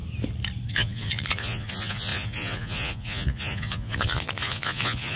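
Aerosol spray can of primer hissing in short, irregular passes, mixed with scraping and rubbing against the painted metal panel.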